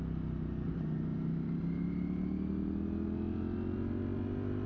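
Motorcycle engine heard from the rider's own bike, pulling under steady throttle with its note climbing slowly as the bike gains speed, over wind rush on the onboard microphone.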